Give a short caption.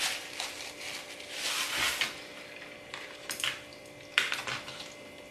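A metal fork clicking and scraping against a plastic takeout tray as spaghetti is twirled, in scattered short strokes.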